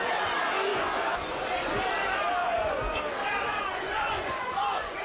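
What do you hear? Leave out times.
Boxing arena crowd yelling and cheering, many voices at once, through a heated exchange in the ring.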